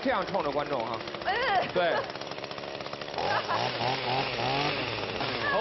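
Chainsaw running steadily, with voices talking over it.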